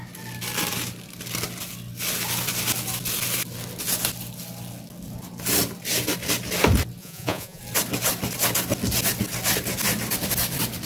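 Peeled raw taro grated on a flat stainless-steel hand grater: a rapid, uneven run of rasping scrapes, with a louder knock about halfway through. The scraping stops abruptly near the end.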